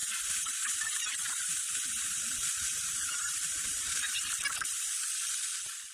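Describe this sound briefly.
Loud, steady static hiss.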